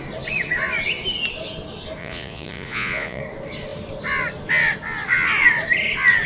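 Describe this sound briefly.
House crows cawing on and off with other bird chirps mixed in, in bursts of short calls, over scattered sharp ticks.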